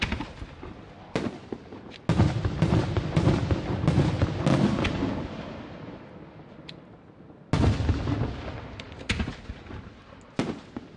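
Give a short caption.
Aerial firework shells bursting overhead: a run of sharp bangs, each trailing off into a rolling echo.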